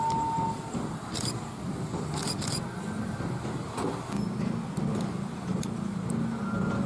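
Diesel locomotive's horn holding a single tone that cuts off within the first second. The engine then runs with a steady low rumble as the locomotive moves slowly, with a few short clicks.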